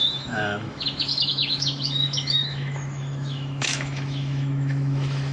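Small birds chirping and twittering over a steady low hum. About three and a half seconds in comes a single sharp click as the Tailfin rack's release tabs pop free of the bike.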